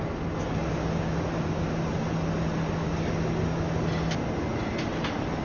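Assembly-line machinery noise: a constant rushing background with a steady machine hum that stops about four seconds in, and a few sharp clicks near the end.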